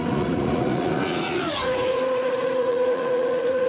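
Historic single-seater racing car at full throttle flying past: its high engine note drops sharply in pitch as it goes by, about one and a half seconds in, then holds a steady lower note as it pulls away.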